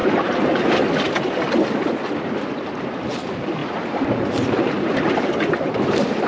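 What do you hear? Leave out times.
Wind buffeting the microphone over the sea washing against coastal rocks, a steady rushing noise with a few short splashes now and then.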